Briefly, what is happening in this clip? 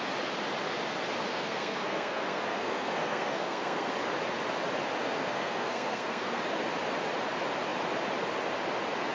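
Steady rushing of a glacial meltwater flood, turbulent muddy water running fast.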